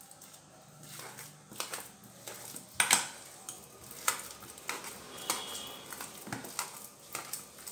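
Stainless-steel kitchen utensils clinking and knocking: about a dozen irregular taps of metal on metal, the loudest about three seconds in.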